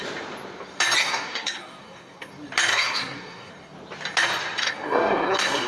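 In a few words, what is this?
drop hammer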